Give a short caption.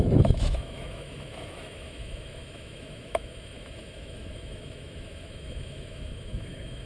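Low rumble of wind buffeting the model plane's onboard camera microphone as it is carried.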